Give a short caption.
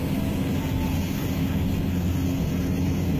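Car engine running steadily in a low gear, heard from inside the cabin, with the wash of floodwater against the car as it drives through a flooded road.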